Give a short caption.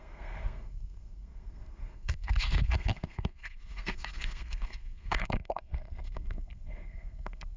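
A few soft breathy rushes of noise.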